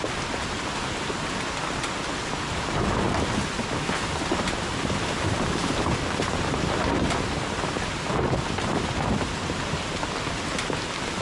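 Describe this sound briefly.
Steady rain falling.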